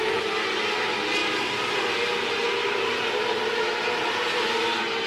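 600cc micro-sprint race cars running hard around a dirt oval: their motorcycle-type engines make a steady, distant, high drone.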